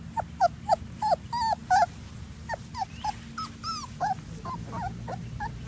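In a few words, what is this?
puppy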